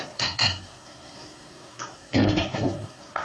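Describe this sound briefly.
A spoon knocking and scraping against a nonstick cooking pot as rice is stirred into boiling water.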